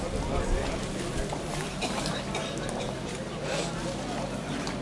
Sofia Market Walk
Walk over the Sofia Market, starting in a hall with playing children, stopping once and again for listening to chats by people meeting each other.
Sofia, Bulgaria, 5 April 2011, 14:30